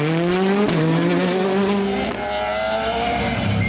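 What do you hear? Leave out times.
Rally car engine revving hard as the car accelerates away from the hillclimb start line.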